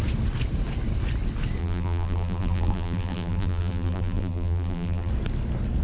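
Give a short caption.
Steady low wind rumble buffeting the microphone aboard a boat at sea, with scattered faint clicks from a baitcasting reel being wound in and handled.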